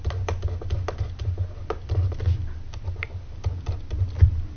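Light, irregular clicks and taps of a stylus on a pen tablet as mathematical symbols are handwritten, about twenty short ticks over a low steady hum.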